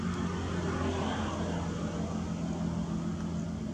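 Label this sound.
engine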